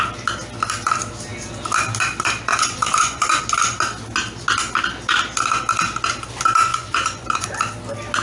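Metal spoon scraping and tapping inside a mini food processor's bowl, scooping out chopped garlic and onion: quick irregular clicks and scrapes with a light ring from the bowl.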